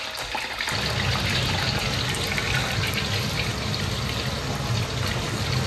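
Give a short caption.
A steady rushing, hissing noise like running water or sizzling.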